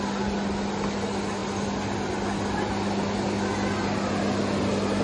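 Busy airport arrivals hall ambience: a steady low hum under a dense wash of crowd noise, with luggage trolleys being pushed through the exit doors.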